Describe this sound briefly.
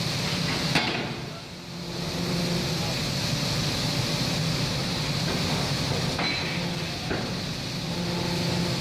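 Anyang C66 open-die forging hammer striking a hot workpiece on the anvil.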